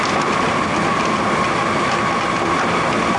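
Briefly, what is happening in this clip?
Mango-processing line machinery running: a steady motor whine over continuous, dense clattering of the conveyor and rollers.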